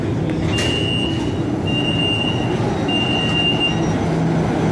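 MRT train doors and platform screen doors opening: a click, then three long, high warning beeps about a second apart, over the steady low rumble of the stopped train in the underground station.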